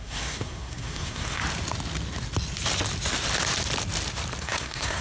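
Dry leaf litter, grass and twigs crackling and rustling as a hand reaches in around a porcini mushroom at ground level. The sound is a faint scatter of small clicks that gets busier after a couple of seconds.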